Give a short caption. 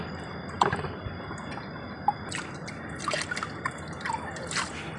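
Water dripping and splashing in small irregular drops as drinking glasses are dipped and rinsed by hand in a shallow stream.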